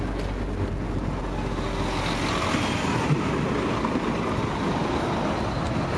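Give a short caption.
Traffic on a city street.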